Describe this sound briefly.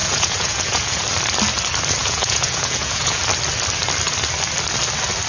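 Steady rain falling: an even hiss sprinkled with many small drop ticks.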